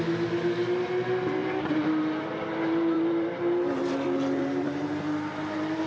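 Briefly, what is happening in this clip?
Several GT3 and touring race cars accelerating out of a corner one after another, their engines overlapping, each rising in pitch and dropping back at every upshift.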